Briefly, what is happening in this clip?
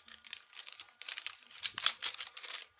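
Handling noise from hands fiddling with a small plastic USB adapter.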